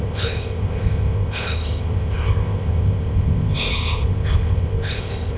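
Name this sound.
breathing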